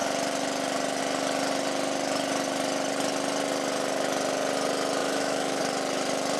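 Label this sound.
boat motor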